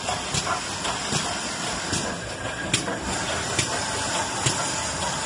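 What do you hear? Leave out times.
GWR 4575-class small prairie tank locomotive 5541 moving slowly with its train.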